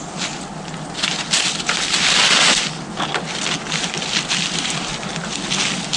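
Hands scraping loose soil and dry leaves into a planting hole around an apple sapling: faint crunching and rustling with scattered small clicks, loudest a little over one and a half seconds in.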